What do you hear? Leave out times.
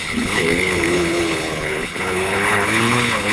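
Honda TRX250R quad's two-stroke single-cylinder engine under way, its revs rising and falling again and again with the throttle.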